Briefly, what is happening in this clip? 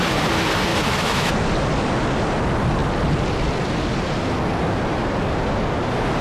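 Steady rush of water pouring over a rocky waterfall into its pool.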